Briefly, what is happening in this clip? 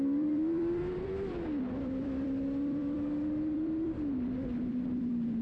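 Benelli 600i motorcycle's inline-four engine accelerating through the gears.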